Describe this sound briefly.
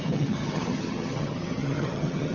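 Motorboat engine running with a steady low hum, over wind and water noise.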